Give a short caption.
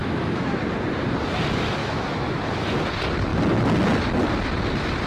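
Freefall wind rushing over the microphone during a tandem skydive: a loud, steady roar of wind buffeting.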